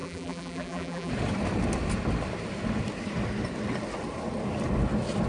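Cabin noise of a Nissan Pathfinder driving on a dirt road: a steady low rumble of tyres and engine.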